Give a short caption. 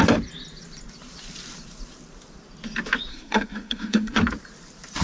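Hand-tool work in a bulldozer's engine compartment: a few clunks and knocks.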